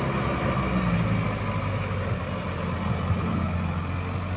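Diesel engines of a Sonalika tractor and a JCB 3DX backhoe loader running steadily under load as the backhoe pushes the stuck, loaded tractor trolley through mud; the engine note shifts lower about a second in.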